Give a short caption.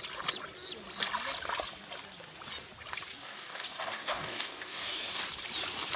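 Feet wading through shallow muddy water, with splashing and sloshing at each step.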